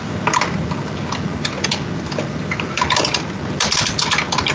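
Typing on a computer keyboard: a few scattered keystrokes, then quick runs of keys about three and four seconds in.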